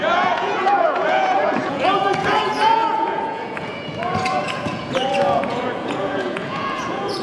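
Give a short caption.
Basketball game on a hardwood court: many short, high squeaks of sneakers on the floor, one after another, with the sharp thuds of the ball bouncing in between.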